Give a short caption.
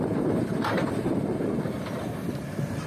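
Kobelco SK200 excavator's diesel engine working, swelling and easing with the hydraulic load as the bucket digs and swings. Scattered knocks and rattles of sand and gravel against the steel bucket and dump-truck bed.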